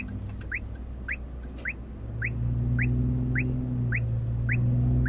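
A short rising chirp repeated at an even pace, a little under two a second, over the vehicle's running hum, which grows louder about one and a half seconds in.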